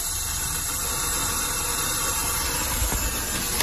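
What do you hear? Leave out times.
Steady hiss of water running through the pipe-flow rig's tubing and rotameter.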